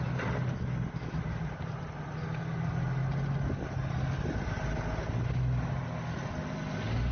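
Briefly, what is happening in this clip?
Lifted Jeep Cherokee XJ's engine revving in surges as it crawls up a rocky step.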